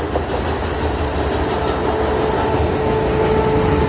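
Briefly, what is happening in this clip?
Freight train passing, with its wheels clicking over the rail joints.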